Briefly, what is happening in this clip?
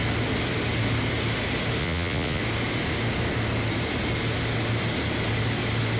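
Loud, steady industrial machinery drone of a steel fabrication shop: a constant low hum under a broad hiss.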